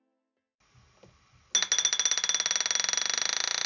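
Silence, then a sudden loud alarm-like ringing that starts a little under two seconds in and keeps going with a fast, rattling pulse.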